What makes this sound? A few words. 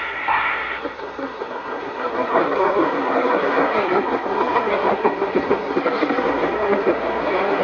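train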